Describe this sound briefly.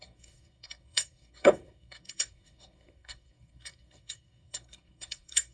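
Metallic clicks, clinks and knocks as an oil burner's nozzle and electrode assembly is handled with a wrench.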